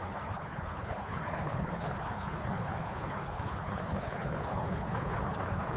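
Steady rumble of motorway traffic mixed with the distant jet noise of the Avro Vulcan's four Rolls-Royce Olympus turbojets as the bomber flies past, the traffic about as loud as the aircraft. The noise swells slightly about one and a half seconds in.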